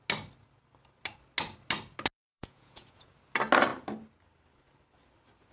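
Hammer blows on a punch knocking the drilled-off brass lining rivets out of a 1948 Harley-Davidson Panhead clutch hub: about six sharp separate strikes, then a quicker cluster of strikes about three and a half seconds in.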